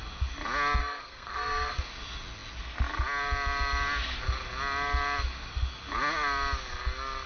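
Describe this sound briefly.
50cc two-stroke motocross bike engine heard up close from onboard, revving up, holding and backing off several times as the throttle is opened and closed, with low thumps throughout.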